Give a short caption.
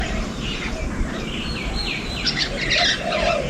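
Assorted wild birds chirping and calling, many short calls overlapping, over a steady outdoor background noise.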